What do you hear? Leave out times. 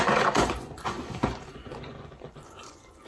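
Close-miked chewing and biting of fried chicken.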